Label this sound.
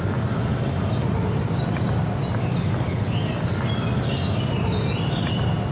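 bird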